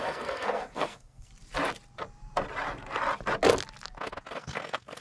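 Metal detector coil swept low over rocky, pebbly ground, with rustling and several short scrapes and clicks as it brushes the stones. About one and a half seconds in, a faint steady tone lasts around a second: the detector signalling a shallow metal target.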